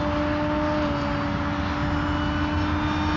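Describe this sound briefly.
FunJet RC plane's Turnigy 3648 1450 kV brushless motor on 6S, turning a 6x5.5 propeller in flight: a steady propeller whine that holds a nearly constant pitch.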